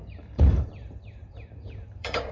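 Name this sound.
chain hoist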